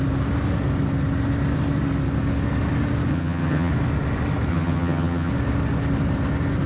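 Snowmobile running at a steady speed: an even engine drone with a constant, unchanging whine over track and trail noise.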